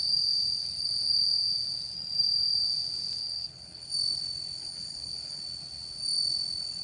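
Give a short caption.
Male bell cricket (suzumushi) singing.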